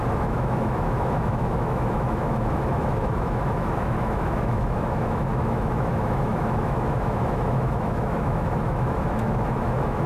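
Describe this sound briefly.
Steady road and engine rumble of a moving car, heard from inside the cabin.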